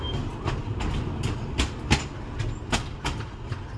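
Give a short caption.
Narrow-gauge passenger train running along jointed track: a steady low rumble with irregular clicks and knocks of the wheels over rail joints, heard from the carriage's open end platform.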